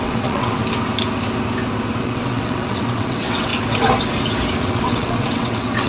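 High-pressure drain jetter running: a steady motor hum with water jetting and gushing through the hose inside a blocked drain, with a few light knocks.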